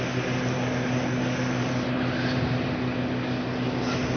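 Motorcycle engine running at a steady speed while riding, a low even hum with wind and road noise over it.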